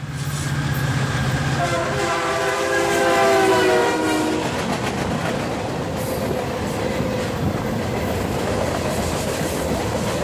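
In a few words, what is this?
freight train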